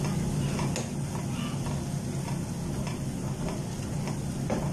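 Wooden spatula stirring a thick spice masala in a frying pan, the masala sizzling steadily, with a few sharp taps and scrapes of the spatula against the pan.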